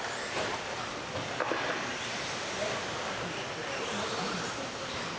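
Radio-controlled stadium trucks racing around a dirt track: a steady hiss of their motors and tyres on the dirt.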